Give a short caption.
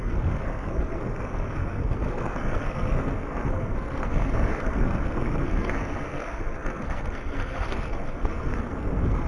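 Mountain bike riding over a dirt singletrack: wind rumble on the handlebar camera's microphone mixed with tyre noise and the bike rattling over the ground.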